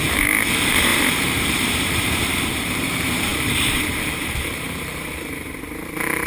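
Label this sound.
dirt bike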